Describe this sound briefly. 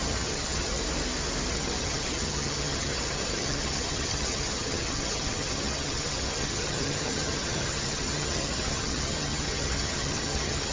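Steady hissing noise of running factory machinery.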